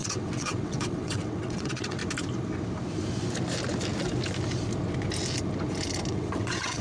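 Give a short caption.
Close-up chewing of a fried chicken sandwich: wet mouth clicks and crunching.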